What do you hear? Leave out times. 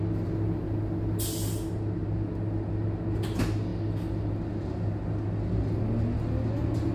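Scania K230UB bus's diesel engine heard from inside the cabin near the front: a steady idle hum.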